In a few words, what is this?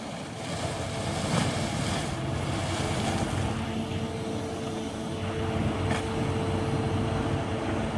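boat engine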